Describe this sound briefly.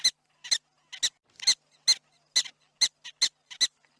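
Black-tailed prairie dog barking.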